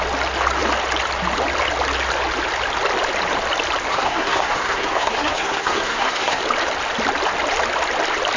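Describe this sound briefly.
Steady rushing of flowing water.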